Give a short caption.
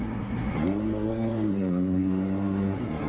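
Kawasaki ZX-25R's 250 cc inline-four engine under way.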